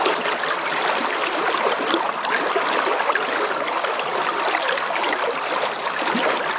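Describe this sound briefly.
River flowing: a steady, even sound of running water.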